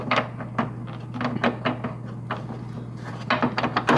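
Scattered metallic clicks and knocks of a bolt and parts being fitted by hand under a lawn tractor's frame, coming thicker and louder near the end.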